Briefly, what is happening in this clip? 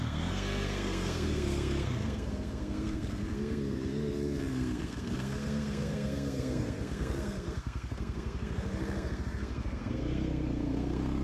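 Enduro dirt bike engine heard close from on the bike, revving up and down over and over as the rider works the throttle on a steep, rough forest climb; the pitch swings in quick rises and falls.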